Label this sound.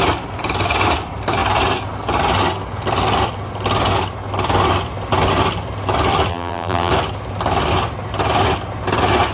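wood lathe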